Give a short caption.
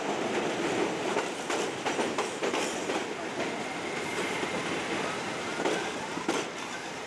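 R68 subway train running along an elevated steel station, with dense clicking of wheels over rail joints over a steady rumble.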